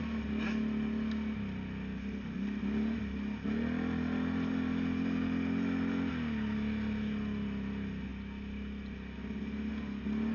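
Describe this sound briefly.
Can-Am Renegade 500 ATV engine running at low to middling throttle on a rough trail, its pitch rising and falling as it is throttled on and off.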